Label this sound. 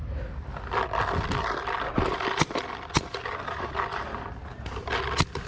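pops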